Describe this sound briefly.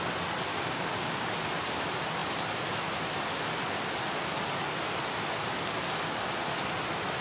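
Steady splashing water: an even, rain-like hiss that goes on without a break or change.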